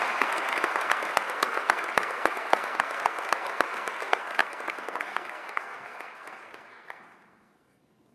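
Audience applauding, with sharp single claps close by standing out at about three a second; the applause dies away about seven seconds in.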